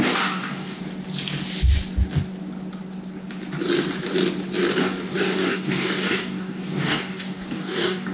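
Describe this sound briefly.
Someone chewing a mouthful of crunchy Eggo waffle cereal in milk: a long run of small crisp crunches.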